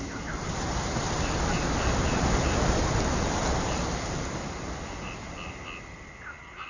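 Night ambience track: a steady hiss with faint short chirps repeating every fraction of a second, dipping quieter in the last couple of seconds.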